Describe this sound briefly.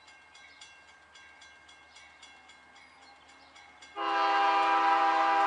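A CSX freight locomotive's air horn sounds three blasts as it approaches.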